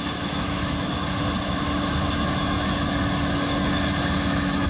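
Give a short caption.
John Deere tractor engine working hard under the load of a plough in the ground, running steadily.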